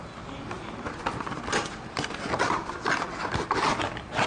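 Cardboard packaging being handled: a run of rustles, scrapes and light knocks as a power adapter and its cable are taken out of a small cardboard box, with one sharper knock a little under two seconds in.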